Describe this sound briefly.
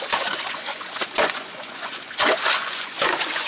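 Steel shovel chopping into wet mud and scooping muddy water in a shallow flooded ditch: irregular scrapes, knocks and splashes, many in a row, over flowing water.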